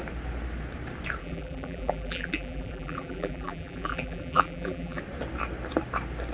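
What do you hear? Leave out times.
Close-miked chewing of a mouthful of food, with irregular small wet mouth clicks and crunches.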